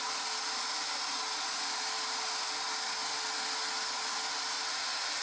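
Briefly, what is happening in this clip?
Clicks and knocks of metal parts being handled.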